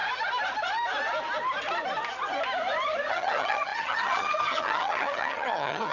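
Studio audience laughter: many voices laughing together without a break.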